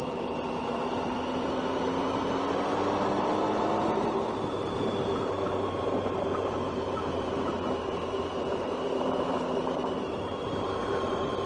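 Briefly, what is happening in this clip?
Motorcycle engine running on a gravel road, its pitch rising and falling with throttle and gear changes, over steady tyre and wind noise.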